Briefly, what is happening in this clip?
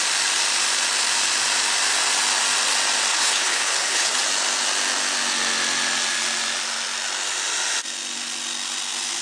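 Electric jigsaw with a narrow, fine scroll blade cutting curves through marine plywood.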